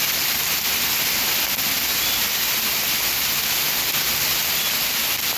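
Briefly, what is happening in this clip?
Downpour falling steadily: an even hiss of rain with scattered sharp ticks of drops striking close by.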